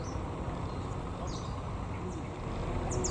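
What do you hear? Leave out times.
Diesel-electric CC 201 locomotive approaching.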